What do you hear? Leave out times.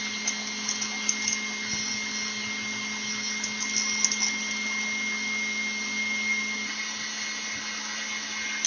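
Electric stand mixer running steadily as it whips egg whites.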